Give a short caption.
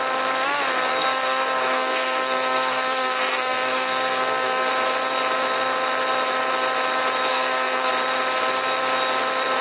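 RC plane's motor and propeller heard from the onboard camera in flight, a steady whine of several tones over rushing air noise.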